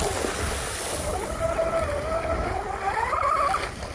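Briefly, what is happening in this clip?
Electric RC outrigger boat (Oxidean Oxi-digger, 34-inch wooden rigger) running flat out across a pond.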